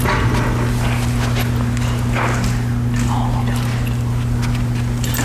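A few soft, irregular footsteps and handling knocks, spread a second or two apart, over a steady low electrical hum.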